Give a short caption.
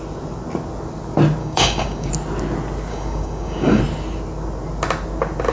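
A few light clicks and taps from hands handling a clamp meter and its cable.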